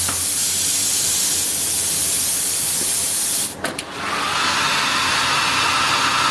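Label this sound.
spray gun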